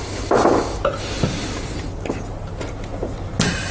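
A few light clicks and knocks of metal fittings being handled, then one sharp click about three and a half seconds in as the compressed-air hose is connected to the adapter in the spark plug hole, just before air is let into the cylinder.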